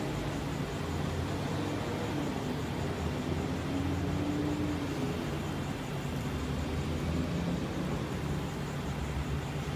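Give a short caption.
Roll-off truck's diesel engine running steadily at low revs.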